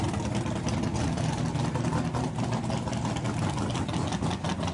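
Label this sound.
truck engine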